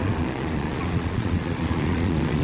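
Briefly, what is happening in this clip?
Sea surf breaking and washing up a sandy shore, with wind buffeting the microphone in a low rumble.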